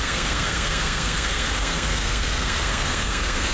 dresden, albertplatz, fountain at tram station
big classical fountain, with water circle to the centre
soundmap d: social ambiences/ in & outdoor topographic field recordings
16 June 2009, ~14:00